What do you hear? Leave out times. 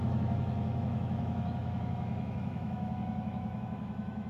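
Diesel engines of a CrossCountry HST's Class 43 power cars (MTU 16V4000) running as the train moves away: a steady low engine note with a faint whine, fading gradually.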